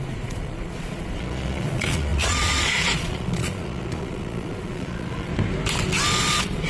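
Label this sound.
impact driver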